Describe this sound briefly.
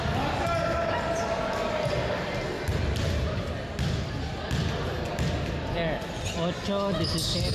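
Basketball bouncing and dribbling on a hardwood gym floor during play, with indistinct shouts from players and onlookers, echoing in a large gymnasium.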